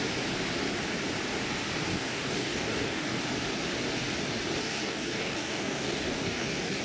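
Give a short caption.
Steady rush of a fast river running and splashing over rocks.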